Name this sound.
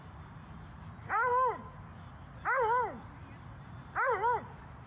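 dog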